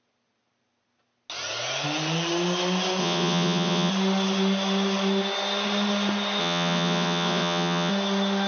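Electric power sander switched on about a second in, spinning up within a second to a steady high-speed motor whine, used for sanding the cured fiberglass resin filler.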